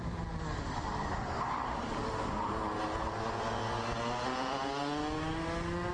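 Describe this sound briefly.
Racing kart engine heard from on board the kart, holding high revs.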